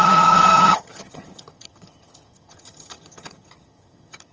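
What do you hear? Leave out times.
Rapid small clicks and taps of parts being handled.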